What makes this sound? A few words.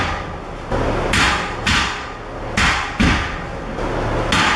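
mallet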